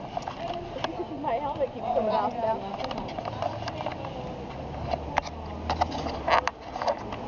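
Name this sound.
voices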